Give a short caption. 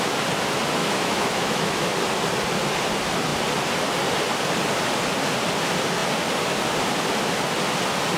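Small waterfall: water falling and splashing in a steady, even rush with no breaks or changes.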